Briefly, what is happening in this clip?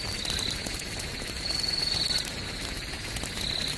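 Wood campfire crackling, with sharp pops and snaps from the burning logs at irregular moments.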